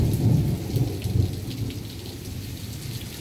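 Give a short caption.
Heavy thunderstorm rain, a steady hiss throughout, with several rolls of low thunder.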